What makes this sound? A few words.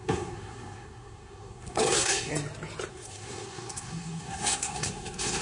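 steamer basket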